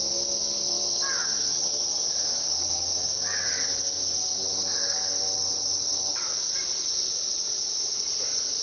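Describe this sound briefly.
Steady high-pitched drone of an insect chorus.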